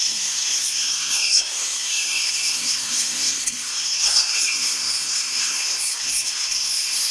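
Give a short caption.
Angle grinder running against a steel tube, cleaning slag and spatter off a fresh flux-core weld.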